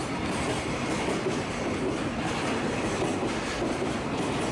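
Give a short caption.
A DD51-hauled container freight train passing at close range: the container wagons' wheels rolling on the rails in a loud, steady noise with repeated clicks.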